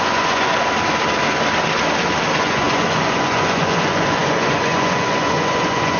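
Steady roar of an F-35C's single Pratt & Whitney F135 jet engine as the fighter climbs away after a carrier catapult launch. A steady high thin tone runs under the roar.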